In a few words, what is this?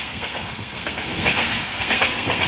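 train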